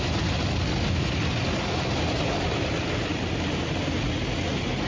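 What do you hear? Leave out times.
Automatic car wash machinery running over the car, a loud steady rush heard from inside the cabin.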